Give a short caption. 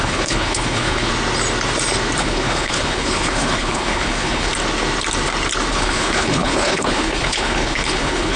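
A person chewing a mouthful of pasta close to the microphone.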